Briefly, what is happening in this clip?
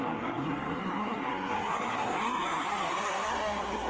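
Two drag radial race cars leaving the line at full throttle and accelerating hard down the strip.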